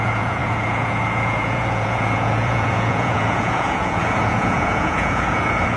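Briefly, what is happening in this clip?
Heavy tractor-trailers running past close by, a steady engine drone with tyre and road noise.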